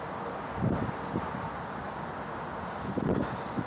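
Two short puffs of breath from a man smoking a cigar, one about a second in and one near the end, over a steady hiss of wind.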